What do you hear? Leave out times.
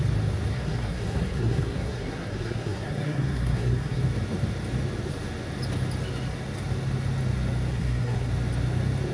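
Car engine and tyre noise heard from inside a moving car.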